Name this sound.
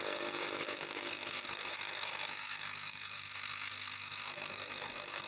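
hot air gun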